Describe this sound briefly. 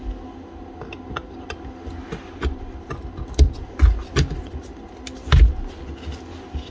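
Light clicks and a few louder knocks of drill gearbox parts being handled and fitted together during greasing and reassembly of a Dewalt SDS drill.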